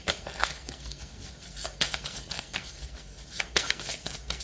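A deck of reading cards being shuffled and handled by hand: irregular crisp snaps and slides of card stock, a few louder flicks among them.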